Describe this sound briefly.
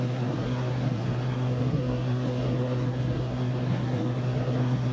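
A light single-engine propeller airplane's engine and propeller running at a steady cruise setting, heard from inside the cockpit. It is an even drone with a strong low hum and a hiss of rushing air, with no change in pitch or level.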